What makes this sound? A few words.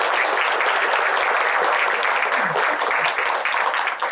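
applause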